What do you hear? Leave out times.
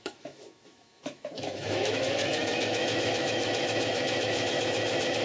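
Domestic electric sewing machine stitching a seam in two runs.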